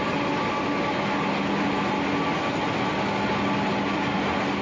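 A row of pellet mill machines running with their large electric drive motors: a loud, steady industrial din with a few constant humming tones.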